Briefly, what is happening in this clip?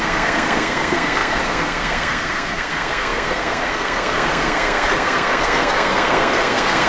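Steady underwater rush recorded from a camera in its housing.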